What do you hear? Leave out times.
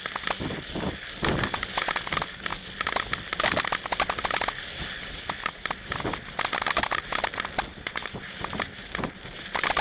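Mountain bike riding over packed snow, heard through a bike-mounted action camera. A constant, dense crackling and knocking of jolts and rattles rides over steady rushing noise.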